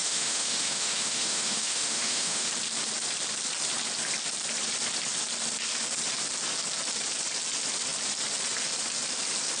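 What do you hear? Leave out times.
Heavy rain falling steadily, an even hiss with scattered sharper drip ticks.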